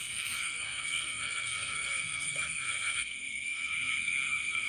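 Night chorus of frogs and insects: several steady high-pitched trills at once, with a fast pulsing chirp on top that stops about three seconds in.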